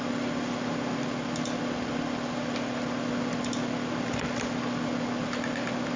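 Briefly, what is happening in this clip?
Scattered single clicks of a computer keyboard and mouse, about ten of them, spread irregularly, over a steady low hum.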